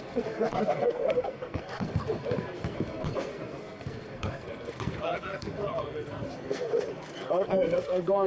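Basketballs bouncing on a hardwood court in short, irregular thuds, with people talking in the background and a stretch of louder talk near the end.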